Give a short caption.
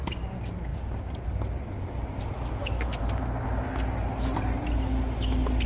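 Tennis rally on a hard court: sharp clicks of the ball coming off racket strings and bouncing on the court, over a steady low rumble.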